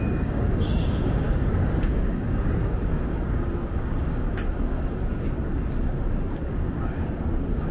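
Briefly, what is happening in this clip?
City street traffic: a steady, loud rumble of passing vehicles.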